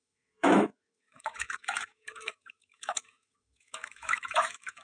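Hand swishing and rubbing thick poha flakes in water in a steel bowl to wash them: irregular splashes and sloshes, with one louder splash under a second in.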